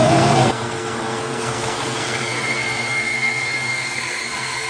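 A dust collection vacuum, switched on by remote, rises in pitch as its motor spins up. Within the first second it gives way to a bandsaw running steadily as it resaws a thick rough-sawn timber.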